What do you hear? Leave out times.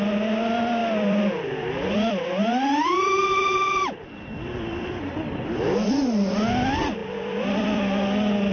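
FPV quadcopter's brushless motors and propellers whining, recorded on its own onboard camera. The pitch surges up and down constantly with the throttle.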